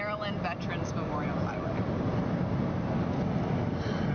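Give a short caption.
Steady road and engine noise heard inside a car's cabin at highway speed, with a person's voice over it for part of the time.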